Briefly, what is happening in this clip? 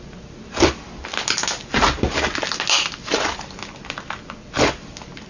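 Thick, dense DIY clay slime squeezed and kneaded by hand, its trapped air bubbles popping in irregular runs of sharp clicks and crackles.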